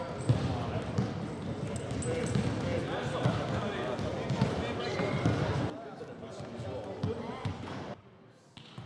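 Children's chatter in a large sports hall, mixed with the repeated smacks of volleyballs being hit and bouncing on the wooden floor. The sound drops lower about five and a half seconds in, and again two seconds later.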